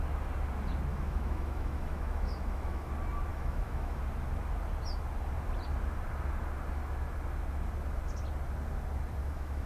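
Steady low outdoor rumble and hiss, with a few brief high bird chirps scattered through it.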